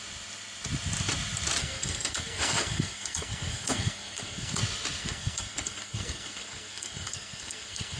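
Irregular clicks and light knocks of a white plastic WiFi modem casing being handled and turned over by hands during disassembly.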